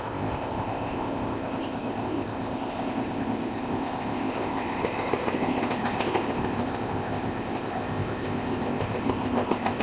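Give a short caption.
A freight A class diesel-electric locomotive with an EMD V12 turbo engine approaches.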